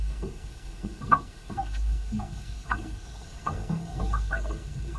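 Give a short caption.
Small fishing boat ambience: light, irregular clicks and taps from the angler's tackle and the boat while a lure is worked from the bow, over a low, swelling wind rumble on the microphone.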